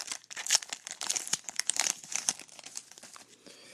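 A baseball card pack's crimped wrapper being torn open and crinkled by hand: a quick run of sharp crackles that thins out and quiets near the end.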